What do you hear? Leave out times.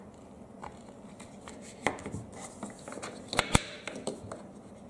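Wooden marble-run pieces being handled and fitted together: irregular knocks and clacks of wooden blocks against each other, with a few brief rubbing and sliding sounds as parts are pushed into place.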